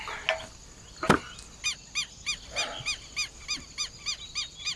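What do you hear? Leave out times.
A digging tool chopping into hard ground.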